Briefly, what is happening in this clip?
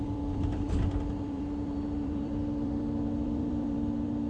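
MAN Lion's City G NG313 CNG bus engine and Voith automatic transmission running with a steady drone, heard from inside the rear of the bus above the engine.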